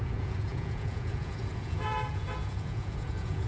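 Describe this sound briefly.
Steady low rumble of a truck's engine and road noise heard inside the cab while driving.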